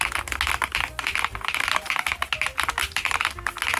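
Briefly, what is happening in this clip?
Steady, fast typing on an EPOMAKER TH40 40% gasket-mounted mechanical keyboard with Wisteria switches: a dense, continuous stream of key clacks. No ringing from inside the case is heard, as the reviewer judges it.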